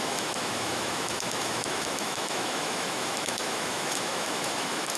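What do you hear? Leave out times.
Maru Nano 15 mm mini Rubik's cube being turned by hand, its tiny plastic layers clicking sharply and irregularly as they are twisted and snap into line.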